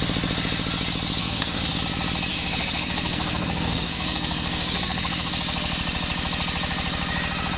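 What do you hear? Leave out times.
Homemade belt-driven circular saw bench ripping a jackfruit-wood plank lengthwise: a steady engine-driven drone with the blade's high hissing cut.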